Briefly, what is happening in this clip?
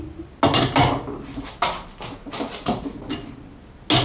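Aluminium block being clamped by hand in a lathe's four-jaw chuck: metal clanks and clicks of the block, jaws and T-handle chuck key.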